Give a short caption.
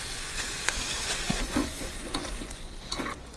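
Raw chicken pieces sizzling and frying in rendered chicken fat in a metal pot lid over a charcoal grill.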